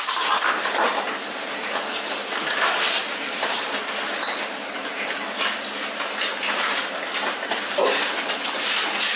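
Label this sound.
food packaging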